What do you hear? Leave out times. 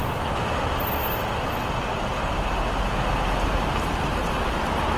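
Steady city road traffic noise of passing vehicles.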